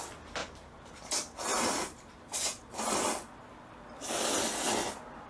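A person slurping hot jjamppong noodles: a series of short, noisy slurps with a longer one near the end.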